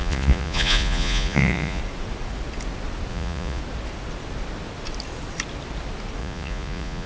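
A largemouth bass released back into the shallows with a short splash about half a second in, over wind rumbling on the microphone. A few faint clicks follow later.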